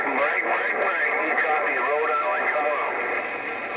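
A weak, garbled voice of a long-distance station coming through a President HR2510 transceiver's speaker on 27.085 MHz. It is buried in static, with steady whistling tones over it.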